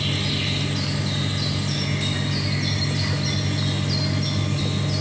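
Steady electrical hum with a run of short, high, falling chirps repeating two or three times a second.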